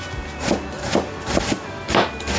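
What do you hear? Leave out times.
Kitchen knife chopping an onion on a plastic cutting board.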